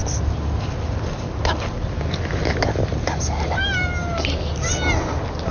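A domestic cat meowing faintly twice near the end, two short calls about a second apart.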